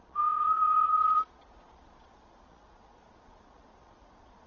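A person whistles a single steady note about a second long, a call for a spirit to whistle back. Then only a faint, steady hiss remains.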